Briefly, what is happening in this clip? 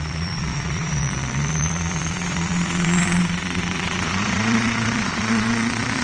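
Duramax 6.6-litre V8 turbodiesel pickup pulling a weight-transfer sled at full throttle.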